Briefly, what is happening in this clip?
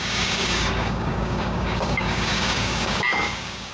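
Sharp metal clicks and taps of steel tools on a truck propeller shaft's universal-joint yoke as the cross joint's snap rings are worked into place. They sit over a loud rushing hiss that swells and fades several times.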